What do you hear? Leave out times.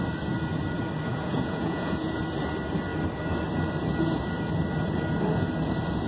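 Freight train cars rolling past at speed: a steady, unbroken rumble of steel wheels on the rails, with a faint steady high tone above it.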